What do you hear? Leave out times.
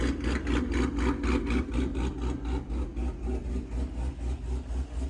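Cammed V8 in a lowered GMC Sierra pickup, fitted with a BTR Stage 4 cam and a Corsa Extreme equal-length exhaust run without resonators, idling with a loud, evenly pulsing exhaust beat.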